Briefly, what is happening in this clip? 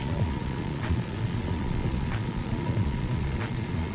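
FK Group UNIVERSAL 8 automatic fabric cutting machine running.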